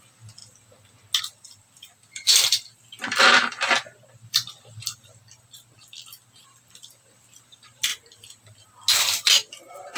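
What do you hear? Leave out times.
Shellfish-eating noises: sharp clicks of seashells and chopsticks knocking on a tray.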